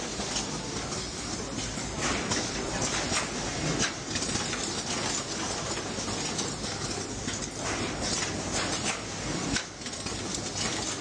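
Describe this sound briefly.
Automatic wire harness processing machines running: a steady, dense factory machinery din with frequent irregular clacks and clicks from the moving parts.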